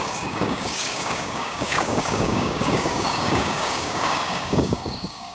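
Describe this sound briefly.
Freight container wagons rolling past close by, wheels clattering and squealing on the rails.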